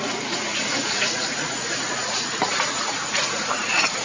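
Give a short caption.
Outdoor ambience: a steady high-pitched whine over a soft hiss.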